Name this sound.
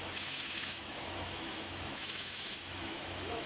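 compressed air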